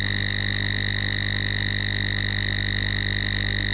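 Steady electrical hum with a faint high whine over low hiss, the recording's background noise, unchanging throughout.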